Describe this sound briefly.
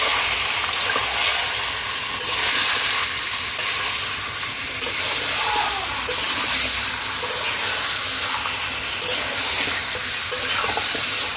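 Chicken pieces and potatoes sizzling in hot oil in a deep pan.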